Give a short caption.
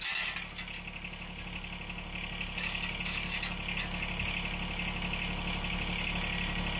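Kubota BX25D compact tractor's three-cylinder diesel idling steadily.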